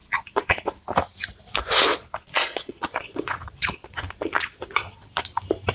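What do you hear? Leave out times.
Close-miked eating sounds of a meal of chicken roast, mutton curry and rice eaten by hand.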